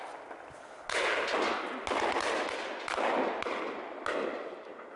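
Shotgun shots across an open field: three loud reports about a second apart, each trailing off in a long echo, followed by a couple of smaller sharp cracks.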